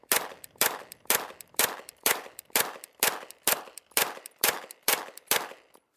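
Steady rapid gunfire: about a dozen 9mm shots, roughly two a second, fired into a ballistic helmet, stopping about five seconds in.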